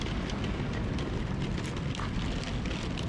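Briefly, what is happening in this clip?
City street ambience dominated by the low rumble of passing road traffic, swelling and easing as vehicles go by.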